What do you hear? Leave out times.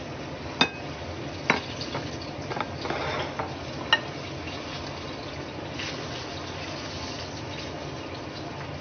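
Banana turon frying in hot oil in a pan with a steady sizzle.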